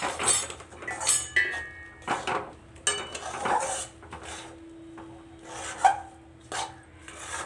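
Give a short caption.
Metal spatula scraping and knocking around an aluminium wok, stirring rice flour and hot water into a stiff dough for bhapa puli. Irregular rubbing scrapes.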